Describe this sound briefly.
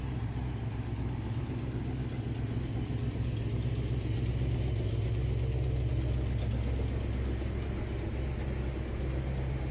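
1987 Ford F250 4x4 pickup's engine idling steadily, a low even hum.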